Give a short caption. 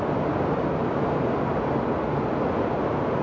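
Rows of water nozzles spraying down a pickup truck in a factory water-leak test booth: a steady, even hiss of spray.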